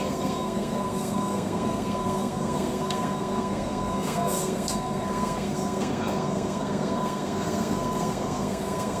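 Steady running noise heard inside a moving commuter train carriage, with a constant thin whine over it and a few faint clicks and rattles about halfway through.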